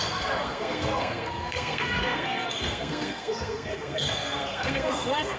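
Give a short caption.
A basketball bouncing on a gym floor during a youth game, over steady chatter from the players and spectators, with the echo of a large gym.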